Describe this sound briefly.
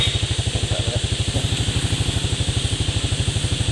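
A motor vehicle's engine idling steadily: a low, fast-pulsing drone that holds the same level throughout.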